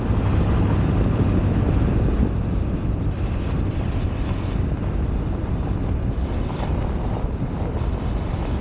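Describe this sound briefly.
1999 Ford F-250 pickup driving on a dirt road in four-wheel drive: a steady engine hum and tyre noise on gravel, with wind rushing over a microphone mounted outside the truck.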